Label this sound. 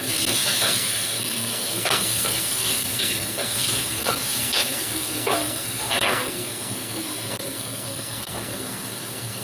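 hiss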